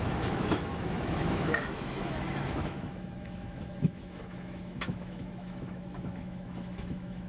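Boarding ambience in an Airbus A319 parked at the gate: a busy rushing hubbub at first, then from about three seconds in the steady hum of the cabin's air system with a low constant drone, broken by two sharp clicks.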